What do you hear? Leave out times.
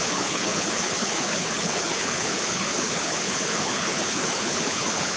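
Stream water rushing over rocks: a steady, unchanging rush with a bright hiss.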